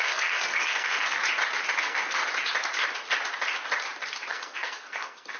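Audience applauding, a dense clapping that thins out and dies away near the end.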